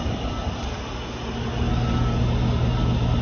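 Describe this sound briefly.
Mitsubishi ductless mini-split indoor unit running in heating mode, its blower giving a steady rush of air.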